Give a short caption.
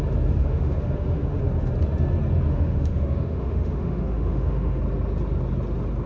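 Inside a Scania Citywide LFA articulated city bus under way: steady engine and road rumble.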